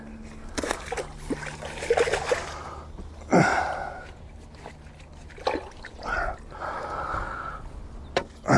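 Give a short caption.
Water splashing and trickling at the water's edge in short, irregular bursts, with three louder splashes spread through.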